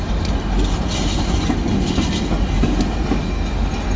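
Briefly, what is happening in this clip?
Tank cars of a freight train rolling past close by: a steady heavy rumble of wheels on rail with clickety-clack as the wheels cross rail joints.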